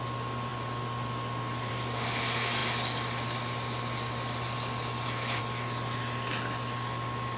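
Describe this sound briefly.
Hot air rework station blowing steadily, with a constant hum and a steady whine under the air noise.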